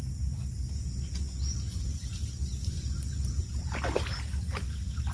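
Hooked tilapia splashing at the water's surface as it is reeled in, with a few short splashes about four seconds in, over a steady high buzz of insects.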